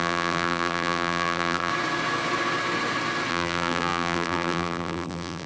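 South Bend Heavy 13 metal lathe running with a steady machine whine; about three seconds in it is switched off and the whine falls in pitch as the spindle and chuck coast to a stop, fading out near the end.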